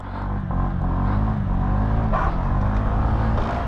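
Honda SH 125 scooter's single-cylinder four-stroke engine revving hard, its pitch rising and falling, as the rider pulls a wheelie.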